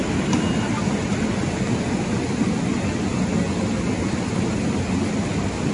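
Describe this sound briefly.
Waterfall pouring, a steady, deep rushing noise of falling water.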